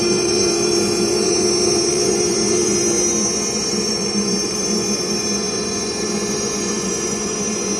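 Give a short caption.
CNC router spindle whining steadily as it mills a carbon fiber switch panel, several held tones over a rushing noise.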